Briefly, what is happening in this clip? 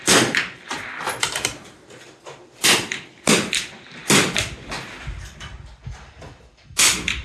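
.22 LR rimfire rifles firing single shots at irregular intervals, about a dozen sharp cracks, with fainter clicks and knocks in between.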